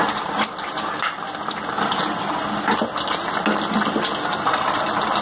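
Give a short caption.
Gravy simmering and bubbling around a whole chicken in a pan, with about four sharp clicks of a wooden spatula against the pan as gravy is spooned over the bird.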